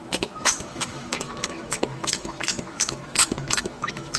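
A small dog chewing leafy greens: a run of irregular short clicks and crunches, a few each second.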